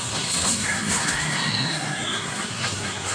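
Chickens clucking faintly, with a few thin, high bird chirps.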